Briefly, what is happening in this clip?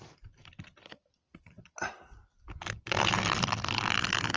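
A nail scratching a cut line into the roof surface as it is swung round a pivot to scribe a circle.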